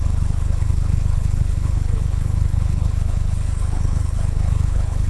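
Open-cockpit roadster's engine idling while stationary: a steady low rumble that holds level without revving.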